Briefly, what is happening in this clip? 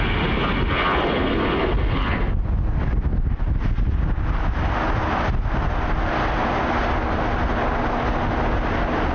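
Airbus A350's Rolls-Royce Trent XWB turbofans running loud and steady at takeoff power through the takeoff roll and climb-out.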